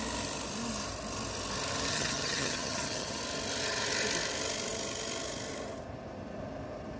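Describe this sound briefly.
Woodworking tool scraping against wood, most likely a turning tool cutting wood spinning on a woodturning lathe. It runs as a steady scraping noise, broken by about five short pauses.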